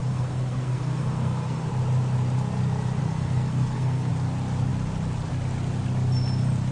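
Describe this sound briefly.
Ambient soundscape: a steady low drone under an even, rushing, water-like noise.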